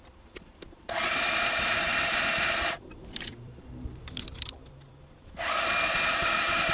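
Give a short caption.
Mill spindle drilling holes in an aluminium plate with a twist drill.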